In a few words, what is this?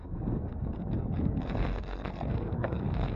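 wind noise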